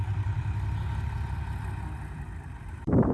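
Komatsu crawler bulldozer's diesel engine running steadily with a low hum. About two and a half seconds in, a sudden louder, rough noise takes over.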